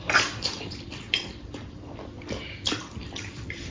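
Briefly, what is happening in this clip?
Eating sounds of a mukbang: wet chewing and slurping of laphing and ramen noodles in short irregular bursts.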